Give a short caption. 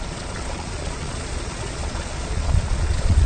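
Water trickling steadily into a garden pond.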